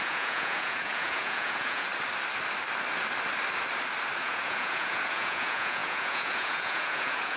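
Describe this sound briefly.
A large football stadium crowd applauding steadily, a dense, even wash of clapping with no break.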